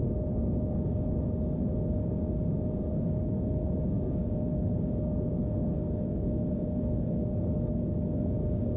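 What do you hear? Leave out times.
Cabin noise inside an Embraer E175 airliner during descent: a steady rush of airflow under the hum of its GE CF34-8E turbofan engines, with an unchanging held tone and no change in level.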